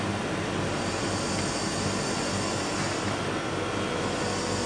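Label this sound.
machine drone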